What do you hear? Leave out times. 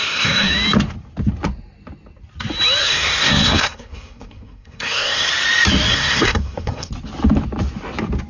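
DeWalt 18V cordless drill boring pilot holes through a plastic box wall into a wooden backing board, run slowly.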